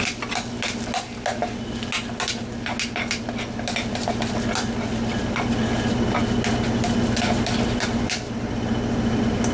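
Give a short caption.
Metal spoon stirring mashed potatoes in a stainless steel pot, with irregular clinks and taps of spoon on pot. A steady low hum runs underneath.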